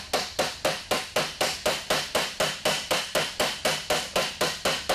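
The plastic handle end of a 3/8 wrench tapping a high-pressure fuel pump's spring-retainer tappet down through a steel install tool held in a vise: a steady run of sharp blows, about four a second. Each blow seats the tappet further into the retainer so the piston and spring stay together.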